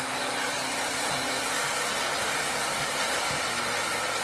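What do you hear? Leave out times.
Steam hissing steadily from Battle of Britain class steam locomotive 34053, with drain-cock steam at its cylinders as it eases forward. Behind it a brass band plays a tune of held, stepped notes.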